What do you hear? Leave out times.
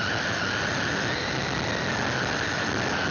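WLToys 124007 RC truck's brushless electric motor and geartrain whining at speed, heard from onboard, with its tyres hissing over artificial turf.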